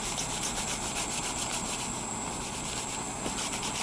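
Two pieces of cardboard rubbing back and forth as a heat-softened rope end is rolled between them to form a stiff needle tip: a faint, even rasping at several quick strokes a second.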